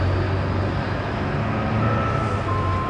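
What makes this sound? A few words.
tower chimes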